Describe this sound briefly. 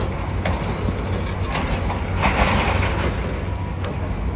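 High-reach demolition excavator at work.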